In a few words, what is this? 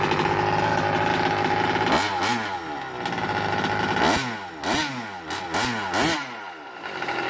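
RC car engine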